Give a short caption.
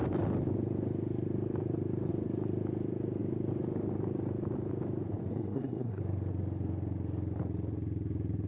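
A small motorcycle's engine running steadily while it is ridden along a road.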